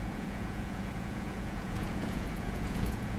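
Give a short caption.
Toyota Land Cruiser 60 Series engine and road noise heard from inside the cab while driving, a steady drone.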